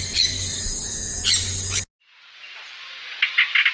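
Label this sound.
birds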